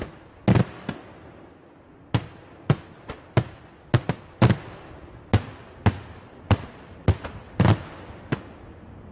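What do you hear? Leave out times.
Daytime fireworks: aerial shells bursting overhead with sharp bangs, each trailing off in an echo.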